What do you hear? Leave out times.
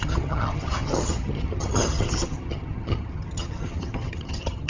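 Close-miked chewing and smacking of mouthfuls of rice eaten by hand, a dense run of irregular wet clicks, with fingers scraping rice across a stainless steel tray.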